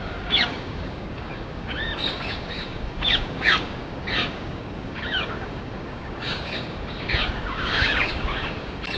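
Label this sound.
bird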